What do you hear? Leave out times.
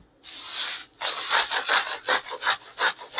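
Salt dispensed from a salt container over a pot.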